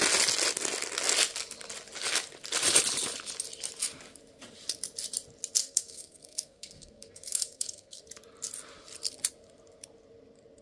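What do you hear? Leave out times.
Plastic coin bag crinkling and tearing open in two loud spells.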